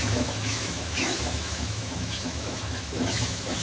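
Ladle stirring and scraping a tadka of mustard-green saag frying in desi ghee in a pan, with a steady sizzle and a scrape about once a second.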